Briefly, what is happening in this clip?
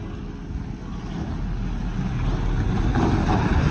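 A vehicle passing on the street.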